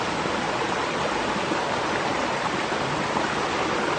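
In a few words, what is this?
stream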